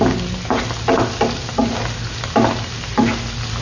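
Sliced mushrooms and garlic cloves sizzling as they fry in a nonstick pan, stirred with a wooden spoon that scrapes and knocks against the pan in repeated, irregular strokes.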